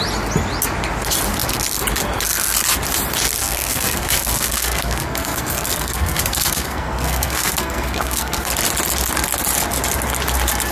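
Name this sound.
plastic wrapper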